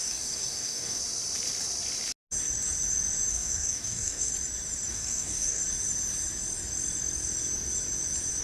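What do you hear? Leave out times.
Steady, high-pitched insect chorus.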